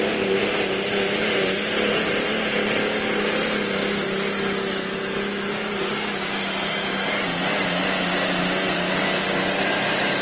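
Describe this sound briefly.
Dodge Ram pickup's Cummins straight-six diesel at full throttle pulling a weight-transfer sled, engine running loud and steady.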